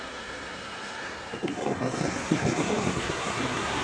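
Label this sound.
jet engine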